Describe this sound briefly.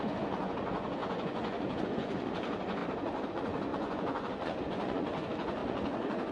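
Steam-hauled passenger train running at speed, heard from one of its own carriages: a steady, loud rush of wheel, rail and wind noise with a light clatter of wheels over the track.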